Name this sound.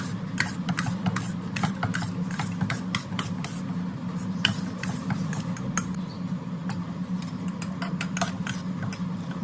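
spoon and bowl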